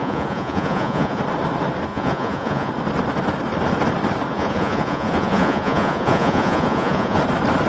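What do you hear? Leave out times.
Wind rushing over the microphone of a motorcycle cruising at expressway speed.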